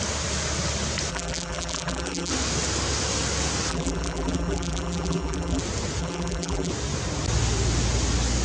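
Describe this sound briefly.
Shrimp frying in oil on a hot stone slab over a wood fire.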